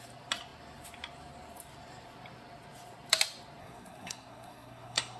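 Sharp metallic clicks and clinks of a wrench unscrewing a crank puller from a removed bicycle crank arm, half a dozen scattered clicks over a steady low hum.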